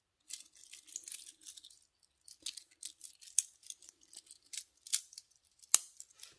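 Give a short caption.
Stainless-steel bracelet links and folding clasp of a Casio G-Shock GM-B2100 clicking and jingling as the bracelet is handled and put on the wrist. The clicking starts sparse and grows into a dense rattle.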